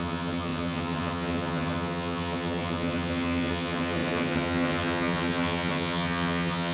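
Jet engines of a Boeing 787-8 at takeoff thrust on its takeoff run: a steady rushing noise with a low hum underneath, growing gradually louder.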